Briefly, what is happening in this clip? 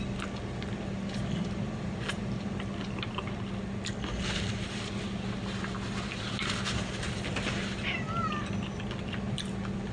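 Biting and chewing a fried chicken wing.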